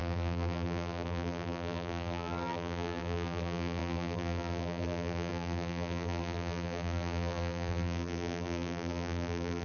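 Sea surf breaking and washing up a sandy beach: a steady, unbroken rush.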